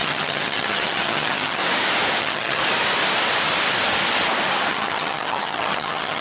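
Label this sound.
wind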